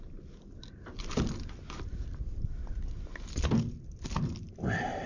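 Handling noise of a caught barracuda held down by hand on wooden decking: scattered knocks, scrapes and rustles of the fish and lure against the boards, with low wind rumble on the microphone at the start.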